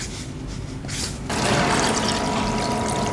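Water running or pouring, starting abruptly about halfway through, with a steady tone in the flow.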